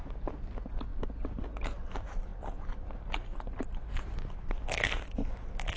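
Bites and chewing of a hard, brittle food close to the microphone: a run of sharp cracks and crunches, the loudest about four and a half and five and a half seconds in.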